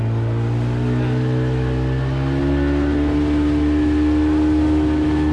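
Outboard motor driving a small inflatable boat under way, running steadily, its pitch rising slowly as it picks up speed.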